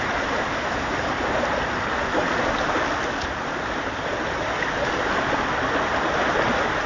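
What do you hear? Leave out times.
Steady rushing of flowing water, an even hiss that holds at one level throughout.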